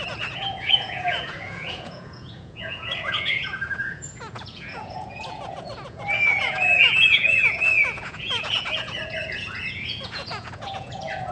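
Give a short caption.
Caged laughingthrushes (khướu) singing and calling.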